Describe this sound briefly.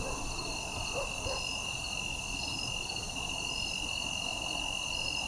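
Evening chorus of crickets and other insects: one steady high-pitched trill under a faster, evenly pulsing chirp.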